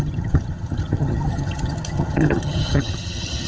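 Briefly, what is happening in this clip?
Scuba diver breathing through a regulator, heard underwater.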